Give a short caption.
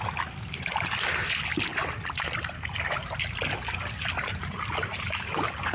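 Irregular small splashes and sloshing of shallow water over a low trickle, with many brief scattered clicks.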